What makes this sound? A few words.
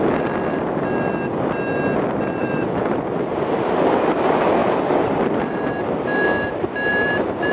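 variometer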